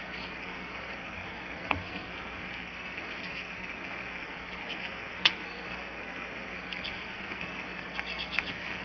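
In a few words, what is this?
bird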